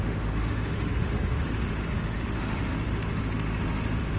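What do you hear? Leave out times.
Case 70XT skid steer loader's diesel engine running steadily under load while it handles a lumber stack.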